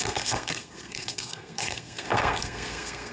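A deck of tarot cards being shuffled by hand: a quick run of light clicks as the cards slip and tap together, thinning out after about a second, then one louder tap and a soft rustle near the end.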